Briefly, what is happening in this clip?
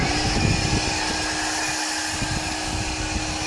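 Pressure washer running while a snow foam lance sprays foam onto a car.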